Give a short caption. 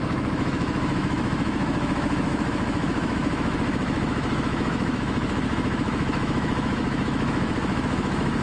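Concrete mixer's 10 HP diesel engine running steadily at an even speed, with a few faint clicks over it.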